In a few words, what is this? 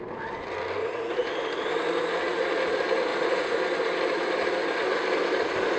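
stand mixer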